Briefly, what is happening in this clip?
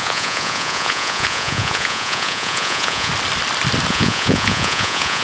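Steady hiss of rain falling on floodwater.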